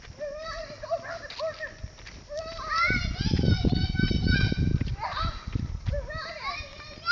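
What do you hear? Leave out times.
Children's high-pitched voices calling out in short bursts, without clear words.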